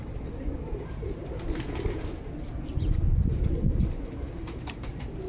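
Domestic pigeons cooing steadily around a loft. A brief louder low rumble comes a little past halfway.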